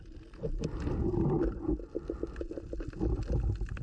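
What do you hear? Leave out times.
Water gurgling and churning around an underwater camera, with scattered sharp clicks and knocks.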